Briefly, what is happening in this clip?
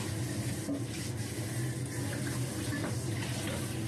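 Dishes, pots and utensils being handled at a kitchen counter: scattered knocks and clinks.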